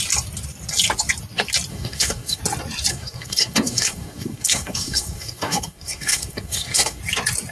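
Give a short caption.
A person chewing crisp food close to the microphone.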